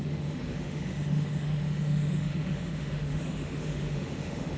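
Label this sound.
tank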